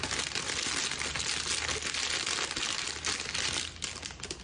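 Clear plastic packaging bag crinkling and rustling as it is handled, a dense run of crackles throughout.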